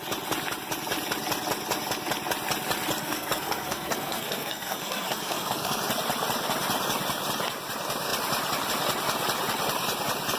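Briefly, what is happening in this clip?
Kirloskar 10 hp engine running steadily, belt-driving a vertical turbine irrigation pump.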